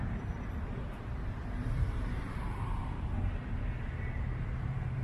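Car driving slowly along a city street: steady low engine and tyre rumble, with the hum of surrounding traffic.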